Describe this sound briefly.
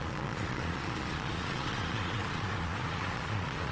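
Cat D6N bulldozer's diesel engine running steadily under work, a loud, even low hum with no pauses or changes.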